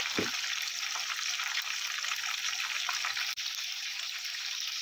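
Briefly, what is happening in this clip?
Hot oil sizzling steadily as chicken pieces coated in shredded potato deep-fry.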